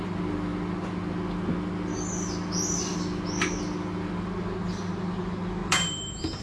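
Bluesky microwave oven with a mechanical dial timer running with a steady hum. About five and a half seconds in, the hum stops and the timer's bell dings once. Near the end there is a sharp clack as the door latch is released and the door swings open.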